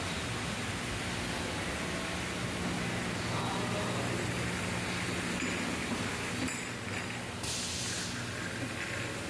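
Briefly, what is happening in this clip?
Bottling-line machinery running: a constant hiss over a steady low mechanical hum, with scattered clicks and clacks.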